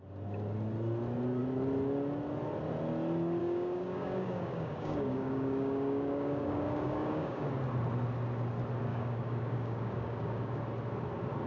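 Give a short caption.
2006 Ford Fiesta ST150's 2.0-litre four-cylinder engine, fitted with a cone air filter and a resonator-deleted exhaust, heard from inside the cabin while driving. It accelerates hard through the gears, the pitch rising and dropping back at each upshift.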